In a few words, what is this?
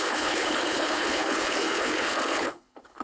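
power tool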